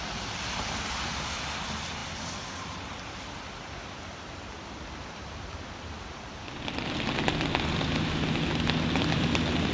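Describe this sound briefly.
Steady noise of heavy rain and rushing floodwater.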